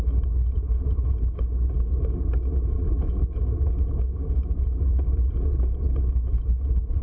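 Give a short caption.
Steady low wind rumble on a GoPro's microphone while riding a mountain bike over dirt and sand, with tyre noise and a few sharp rattles from the bike.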